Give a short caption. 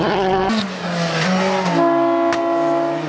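Rally car engines at full throttle passing close by, across several cut-together passes. The engine pitch climbs and drops several times with the throttle and gear changes.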